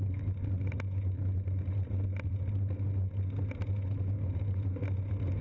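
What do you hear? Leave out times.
Steady low rumble of a bicycle riding along, its vibration and wind noise picked up through a seat-post-mounted GoPro Hero 2, with many small knocks and rattles from bumps in the surface.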